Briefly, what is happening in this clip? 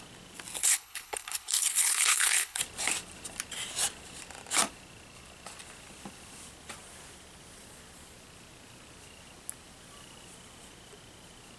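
Product packaging being torn and crinkled open by hand.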